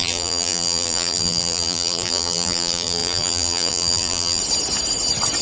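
Steady, high-pitched chorus of forest insects, several tones held without a break, with a few faint footstep-like ticks beneath it.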